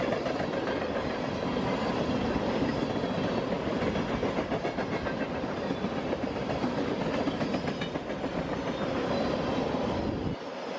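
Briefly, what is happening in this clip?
Train passing close by, with a steady rumble and the clickety-clack of its wheels on the rail joints.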